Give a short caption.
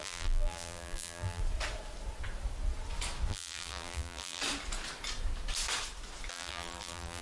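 Hand pruning shears snipping through freshly cut branches and twigs.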